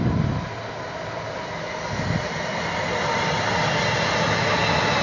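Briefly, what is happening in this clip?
London Midland Class 350 Desiro electric multiple unit passing.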